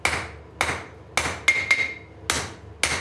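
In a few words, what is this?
hammer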